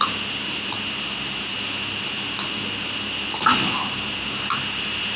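Computer mouse clicking: about six short, sharp clicks at uneven intervals, two in quick succession near the middle, over a faint steady high-pitched whine.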